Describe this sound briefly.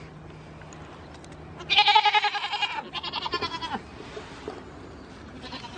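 Goats bleating close by.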